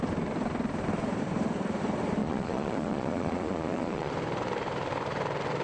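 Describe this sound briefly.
CH-53E Super Stallion heavy-lift helicopter running with its rotors turning: loud, steady turbine and rotor noise.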